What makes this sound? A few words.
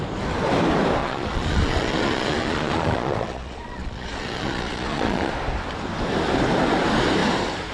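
waves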